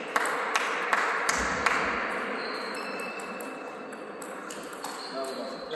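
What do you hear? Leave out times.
Table tennis rallies: the ball clicking off the paddles and the table in quick, irregular exchanges, each hit with a short high ping. Several stretches of louder, noisy sound with voices come and go between them.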